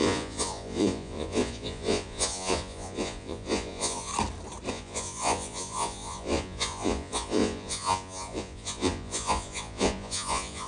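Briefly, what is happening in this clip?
Close-up crunching of a chunk of frozen buckwheat ice being bitten and chewed.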